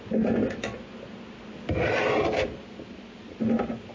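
Knife cutting through small red potatoes on a plastic cutting board, in three scraping strokes: one about half a second in, a longer one around two seconds in, and a short one near the end.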